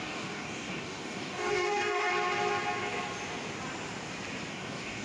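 A train horn sounds once, a steady multi-tone blast of about a second and a half, starting about one and a half seconds in, over the steady hum of a station hall.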